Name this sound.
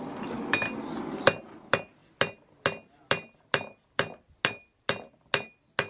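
hammer and anvil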